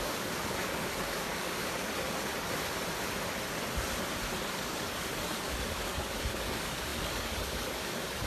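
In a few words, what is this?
ambient noise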